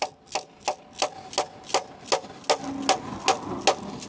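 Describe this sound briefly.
A hammer striking a block of wood held against a seized front brake caliper, to knock it loose from the disc.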